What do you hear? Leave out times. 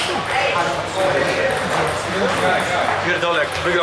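Table tennis balls clicking off tables and bats in rallies at several tables at once, a steady scatter of sharp clicks throughout.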